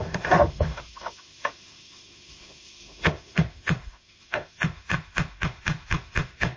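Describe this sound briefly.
Woodworking by hand: single knocks and rougher strokes on wood.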